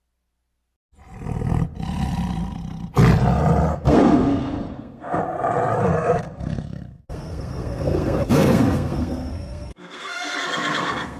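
Tiger roaring and growling: a string of rough, loud roars that begins about half a second in, with abrupt cuts between them.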